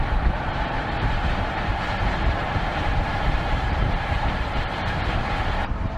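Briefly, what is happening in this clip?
BMW X4 M Competition (F98) driving at speed: steady tyre and road rush with its twin-turbo 3.0-litre straight-six running underneath.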